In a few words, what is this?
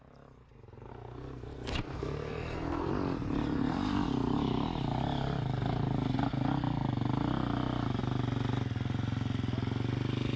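motorcycle engine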